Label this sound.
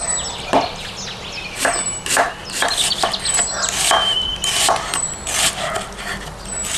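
cooking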